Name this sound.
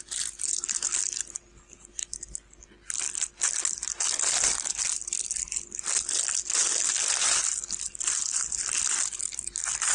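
plastic parts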